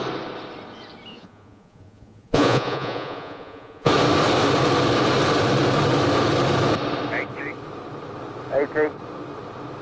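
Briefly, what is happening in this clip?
Rolls-Royce Spey turbofan running on test in a hush house, loud and steady in three long stretches.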